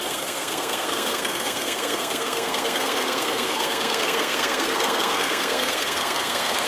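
LBSC 2.5-inch gauge Ayesha miniature live steam locomotive running along the track: a steady hiss of steam with its wheels rolling on the rails.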